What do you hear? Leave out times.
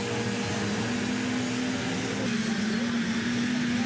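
Engines of several six-wheeled ATVs racing on a dirt track: a steady loud drone whose pitch dips and rises a few times as the drivers work the throttle.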